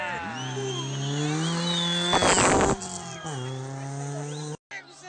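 Rally car engine going through a gravel corner: the note drops as it comes off the throttle, then climbs steadily as the car accelerates out. A short loud burst of noise comes about two and a half seconds in, and the sound cuts out for a moment just after five seconds.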